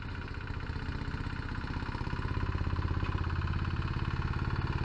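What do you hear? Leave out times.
A Thai e-taen farm truck's exposed engine running as the truck drives off the ferry ramp and across the sand.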